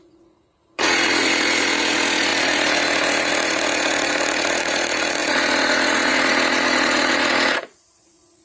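Craftsman portable air station's small electric compressor switching on and running steadily while pumping air into a bicycle tire, then cutting off suddenly after about seven seconds. A single click near the end.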